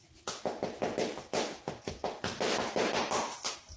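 A quick run of sharp hand snaps and taps, about five a second, starting half a second in.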